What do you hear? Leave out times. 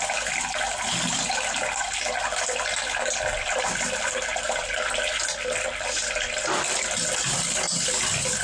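Ideal Standard toilet cistern refilling through its quarter-turn inlet float valve, fitted with a new diaphragm.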